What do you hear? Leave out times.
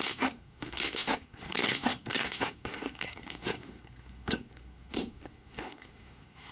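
Fluffy slime being stretched and squeezed by hand, its trapped air crackling and popping in spells of quick snaps with quiet pauses between.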